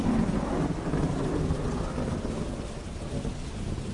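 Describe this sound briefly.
A roll of thunder over steady rain and a deep brown-noise hiss.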